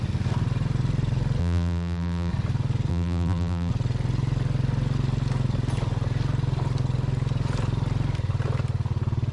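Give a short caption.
Motorcycle engine running steadily with a low, even drone while riding over a rough dirt track, with scattered light clicks and rattles.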